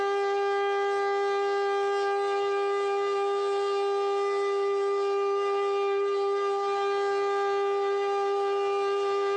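1971-built Hörmann HLS F71 pneumatic (compressed-air) high-performance siren sounding one loud, steady tone with strong overtones that holds its pitch without rising or falling. This is the one-minute continuous 'Entwarnung' signal, the all-clear.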